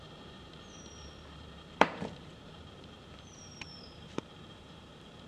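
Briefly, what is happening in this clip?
Small bird calling in thin, high, falling whistles.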